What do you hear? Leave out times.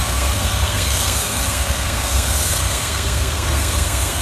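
Steady hiss over a low rumble, unchanging throughout: background machinery noise in a locomotive workshop.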